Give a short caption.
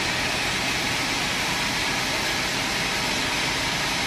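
Sawmill band saw running steadily with a hiss and a faint whine.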